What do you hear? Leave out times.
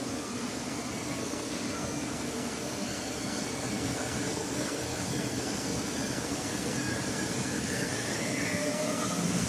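Steady, loud running noise of an inert gas generator plant and its engine-room machinery.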